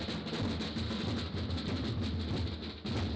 南寮村, Lüdao Township - walking in the Street
walking in the Street, Halloween festival parade